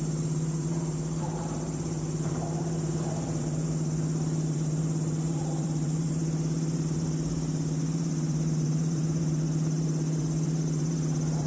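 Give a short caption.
Tugboat's diesel engine droning steadily as the boat passes.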